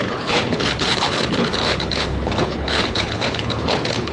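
Hands handling a plastic-bagged manual and a computer case inside a cardboard box: plastic crinkling and rustling with scattered light taps and clicks.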